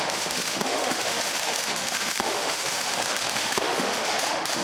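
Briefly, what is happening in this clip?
Aerial fireworks bursting overhead: a continuous dense crackle of falling sparks, broken by a few sharper bangs.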